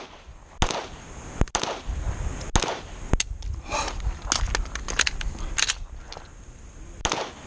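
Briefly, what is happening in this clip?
Pistol fired again and again: single shots and quick pairs, with strings of rapid shots late on, from the shooter's own position. Between the strings come stretches of rushing noise.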